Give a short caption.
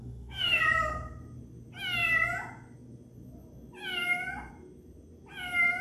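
A cat meowing over and over.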